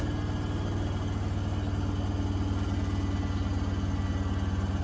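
Beko WTK104121A washing machine in its final spin, the drum turning at high speed: a steady motor hum with a steady tone and a fast, even pulse from the rotating drum.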